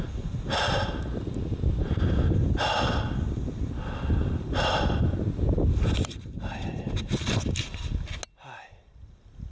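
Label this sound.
breathing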